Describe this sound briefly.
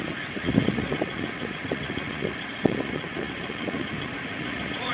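M270 MLRS launcher's diesel engine running at idle, a steady rumble broken by irregular gusts of wind on the microphone.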